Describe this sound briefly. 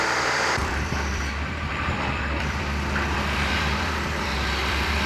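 Diesel engine of a demolition excavator running steadily under load as its hydraulic grab breaks up a concrete building, with irregular rough clatter over a strong low engine hum.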